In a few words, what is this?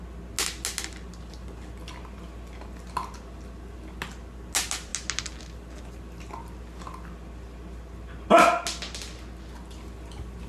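dog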